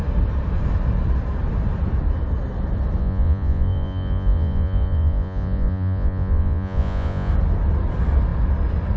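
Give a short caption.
Freight cars of a CN manifest train rolling past: a steady low rumble of steel wheels on the rails, with a couple of brief faint high squeaks.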